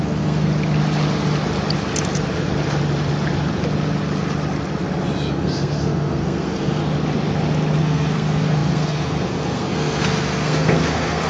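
An engine running steadily at one low, unchanging pitch, with wind and water noise.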